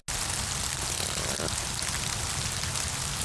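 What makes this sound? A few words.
deer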